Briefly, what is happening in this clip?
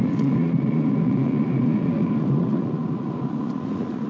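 Running noise inside a JR Kyushu 787 series limited express car under way: a steady rumble from the wheels and running gear, with a thin steady high tone throughout.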